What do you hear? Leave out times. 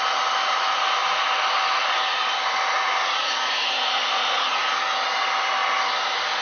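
Electric heat gun blowing steadily, a rush of air with a steady fan whine, as it is played over wet epoxy resin to spread the white into waves.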